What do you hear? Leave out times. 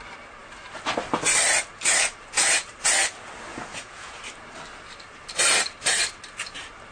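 Matt black spray paint hissing onto a cast-iron flat iron.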